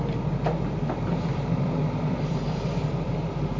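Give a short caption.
Hitachi compact excavator's diesel engine running steadily while the bucket scrapes and knocks against clay and rock.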